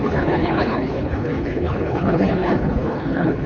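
Dense crowd chatter: many people talking at once in a packed, jostling crowd, with a steady level and no single voice standing out.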